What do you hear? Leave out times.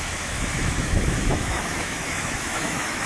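High-pressure washer jet spraying water onto a truck's cargo body panels and wheels.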